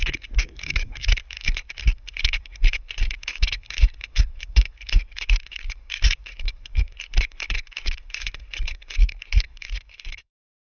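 Running stride jolting a body-worn camera: a steady beat of footfall thumps, about three a second, each with a rattle. The sound cuts off abruptly about ten seconds in.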